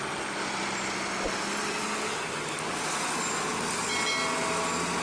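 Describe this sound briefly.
Road traffic climbing a steep hill: the diesel engines of a coach and a loaded cargo truck pulling hard uphill, with motorcycles and cars passing close by.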